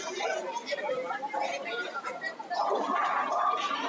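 Indistinct chatter of several people talking at once, with no single clear voice.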